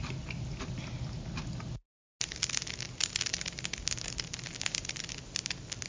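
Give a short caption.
A person chewing a mouthful of food with soft crunching.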